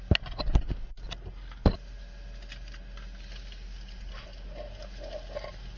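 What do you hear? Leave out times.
Fishing boat's engine humming steadily under deck work.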